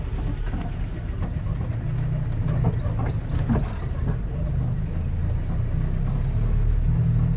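Off-road vehicle's engine running under load as it climbs a rough dirt track, getting gradually louder, with scattered knocks and rattles from the bumpy ride.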